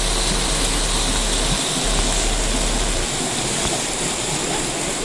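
Shallow mountain stream rushing steadily over pebbles and rocks, briefly louder about one and a half seconds in.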